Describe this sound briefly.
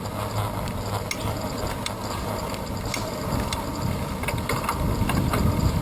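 Bicycle riding on a paved road, heard from a camera on the handlebars.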